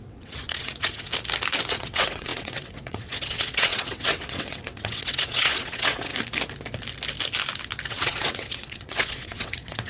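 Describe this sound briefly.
Foil wrappers of Topps Chrome baseball card packs being torn open and crinkled, one pack after another, in quick runs of crackling with two short pauses.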